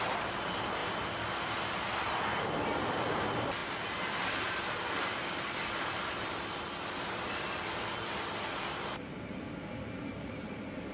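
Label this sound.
hair dryer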